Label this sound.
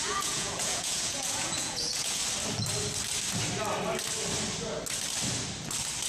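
jump rope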